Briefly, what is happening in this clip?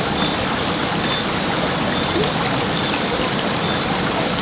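River water running steadily, with a steady high-pitched tone over it.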